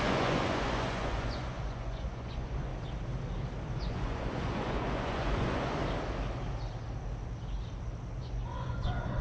楓港海提, 屏東縣枋山鄉 - In the morning
In the morning next to the fishing port, Chicken crowing, Bird cry, Sound of the waves, Traffic sound
Zoom H2n MS+XY